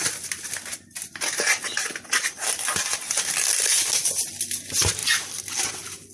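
Plastic cling film and a meat tray crinkling and rustling as a pack of minced meat is turned out into a plastic bowl, with a thump a little after four and a half seconds in.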